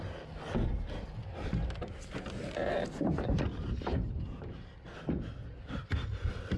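Irregular knocks and thumps with rubbing in between, picked up by a chest-mounted camera on a moving obstacle racer; the loudest knocks come about a second in and around three and a half seconds in.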